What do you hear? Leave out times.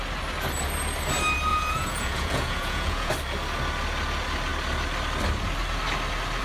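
Scorpion automated side-loader garbage truck running at low speed: a steady diesel hum with a faint higher whine and scattered metallic clanks.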